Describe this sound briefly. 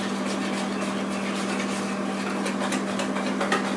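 Pancake batter being beaten by hand in a bowl: a utensil clicking and scraping against the bowl.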